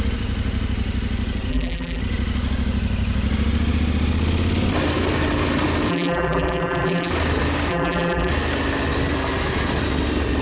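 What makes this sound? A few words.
motorcycle engine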